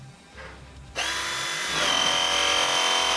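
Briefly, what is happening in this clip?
Ridgid ProPress battery press tool running a crimp cycle on a copper fitting.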